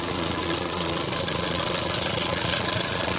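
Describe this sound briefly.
Diesel locomotive and its passenger coaches passing at close range: the engine's drone.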